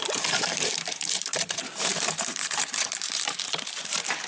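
A beagle noses around a wooden floor, giving a run of irregular light clicks and crackles.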